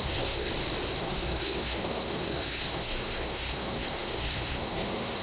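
Night insects, crickets, trilling in a steady high-pitched chorus that pulses on and off at a regular pace, over a constant hiss.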